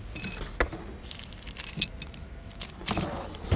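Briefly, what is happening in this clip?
Hands rummaging through a cardboard box of small odds and ends, with irregular clinks, knocks and rattles of glass, plastic and wicker items and the cardboard being shifted, over a steady low rumble.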